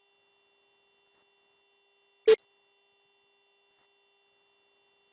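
Steady 16 kHz sine-wave test tone, with one short, loud click about two and a half seconds in.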